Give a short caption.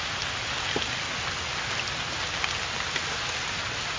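Steady rain falling on wet ground and stones, with scattered sharp drop ticks throughout.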